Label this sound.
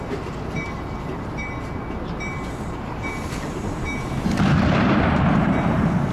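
transformer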